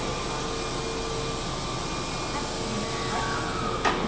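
Keihan 6000-series commuter train pulling in along the platform and coming to a stop, a steady hum and hiss, with one sharp clack about four seconds in.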